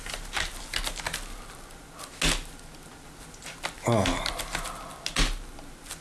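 Computer keyboard keys clicking sparsely, with two sharp, louder key strikes about three seconds apart.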